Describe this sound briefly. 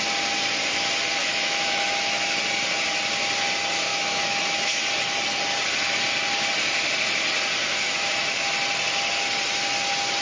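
Bridge-type granite edge cutting machine (SVM-1000) running: a steady whine over a dense hiss of cutting noise.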